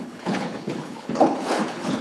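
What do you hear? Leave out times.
Stage chairs and microphone stands being moved and set up: scattered knocks, bumps and clunks over low steady background noise.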